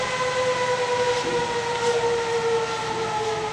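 A steady whine with several overtones, slowly falling in pitch the whole time, like a motor-driven rotor winding down.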